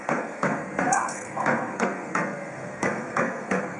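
A side drum beaten in a steady beat, about three strokes a second.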